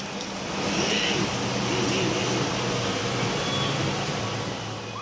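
Busy café room noise: a steady low hum under faint, indistinct background voices, with a child's high voice trailing off at the very start. The sound cuts off suddenly at the end.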